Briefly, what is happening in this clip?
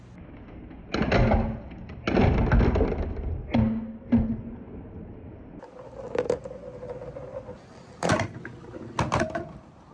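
Balls from a marble run knocking and rolling through a long transparent plastic pipe: scattered sharp clicks and clacks.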